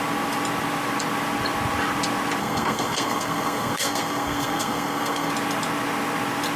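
Mouse buttons on a 1995 Microsoft Mouse clicking a few times, with two firmer clicks about two and a half seconds in and one sharp, loud click about a second later, over a steady faint hum.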